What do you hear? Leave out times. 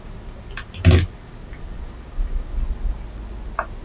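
Scattered small clicks and taps of tools and parts being handled on an iPhone SE 2020 display assembly, about seven in all, three of them louder, the first of those with a dull knock.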